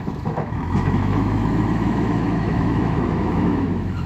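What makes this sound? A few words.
backhoe loader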